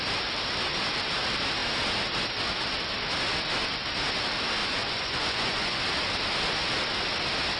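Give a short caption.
Loud, steady static hiss like white noise, which cuts in suddenly just before and masks all other sound.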